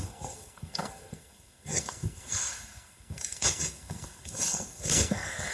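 Fingers picking and scratching at the sealed flap of a Lego Mindstorms EV3 cardboard box, giving a few faint, irregular scrapes and clicks. The seal is proving hard to open.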